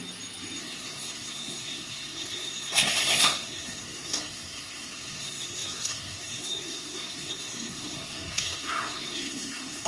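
Cauliflower being broken into florets and cut on a boti blade over a steel bowl, with clinks of the florets and blade against the steel. There is a louder burst of noise about two and a half seconds in and a few sharp clicks after it.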